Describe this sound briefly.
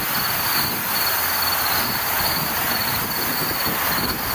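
Loud, steady outdoor background noise: a fluctuating low rumble under an even hiss. A high, evenly pulsing insect trill runs over it throughout.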